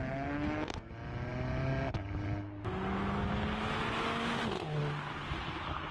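Mercedes-AMG A45's turbocharged four-cylinder with sports exhaust accelerating hard: the engine note climbs in pitch and drops back at each gear change, about a second and two seconds in. From about two and a half seconds in it settles into a steadier drone under a rushing noise as the car drives on.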